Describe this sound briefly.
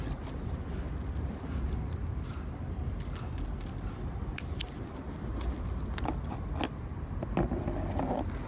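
Light metallic clicks and rattles from fishing tackle being handled with a small hand tool.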